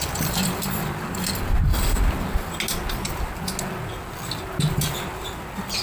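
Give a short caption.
Scattered light clicks and clatter of a spring-loaded scissor-arm microphone stand and its plastic phone-holder parts being handled.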